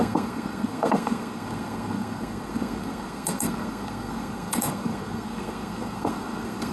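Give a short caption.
Scattered sharp clicks from a computer keyboard and mouse, about nine in all, several in quick pairs, over a faint steady hiss.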